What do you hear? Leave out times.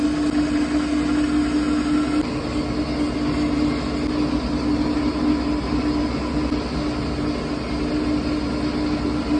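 Electric potter's wheel running steadily with a constant motor hum while wet clay is thrown on it.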